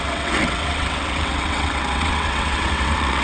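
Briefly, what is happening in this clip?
Go-kart being driven hard around a track.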